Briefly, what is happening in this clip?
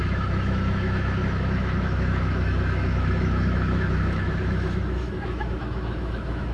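Diesel locomotive engine running.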